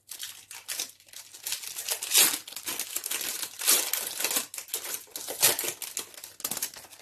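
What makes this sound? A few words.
foil wrapper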